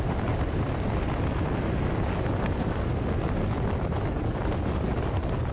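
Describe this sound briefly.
Steady low rumble of a car on the move, with wind noise on the microphone.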